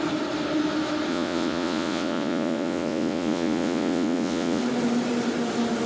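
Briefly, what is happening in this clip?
81-717.5M/714.5M "Nomernoy" metro train pulling into an underground station.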